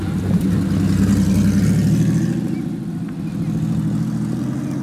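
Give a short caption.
Porsche 911 flat-six running as the car pulls off and drives away at low speed.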